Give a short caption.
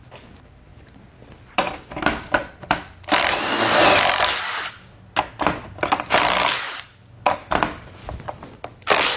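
Milwaukee M18 Fuel impact driver running in several bursts, impacting in reverse to pull a self-feeding auger bit back out of a hole in wood.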